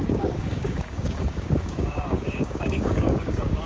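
Wind rumbling and buffeting on the microphone, gusty and uneven, with faint snatches of voices.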